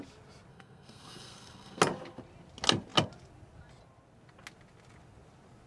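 An umbrella handled at its holder in a Rolls-Royce Wraith's door, with a faint scrape and then three sharp knocks, one about two seconds in and two close together about a second later.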